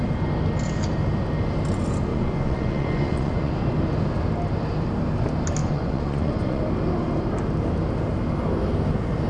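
Airbus A320 airliner taxiing at low power, its jet engines giving a steady rumble with a faint whine held on one pitch.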